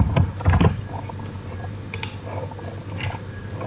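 Computer mouse and keyboard clicks: several sharp clicks in quick succession in the first second, then a few fainter clicks over a quiet room.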